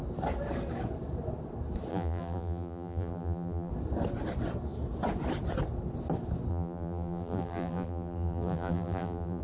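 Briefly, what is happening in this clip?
Kitchen knife chopping goat skin on a plastic cutting board.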